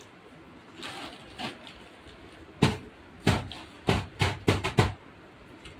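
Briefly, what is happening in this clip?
Plastic bags and snack packets rustling as they are handled and set down.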